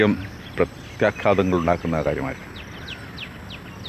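A man speaking in short phrases, then a pause in which faint, short, falling high chirps repeat about three times a second.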